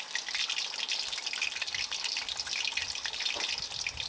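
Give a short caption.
Eggs frying in hot oil in a metal wok.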